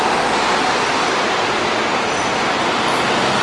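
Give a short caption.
City street traffic.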